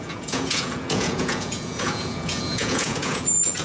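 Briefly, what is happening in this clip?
Crushing machine running with a steady low hum, with irregular cracking and crunching as the material fed to it breaks.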